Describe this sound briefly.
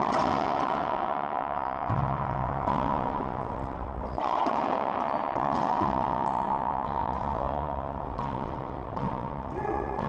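Racquetball rally: a rubber ball struck by racquets and slamming off the walls and floor of an enclosed court, many sharp cracks in irregular succession, each ringing on in the court's echo.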